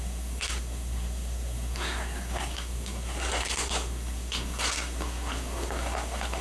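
Plastic packaging crinkling and rustling in short bursts as fishing lures are handled. There is a single sharp click about half a second in, over a steady low hum.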